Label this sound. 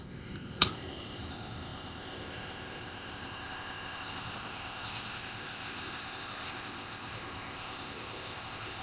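tattoo machine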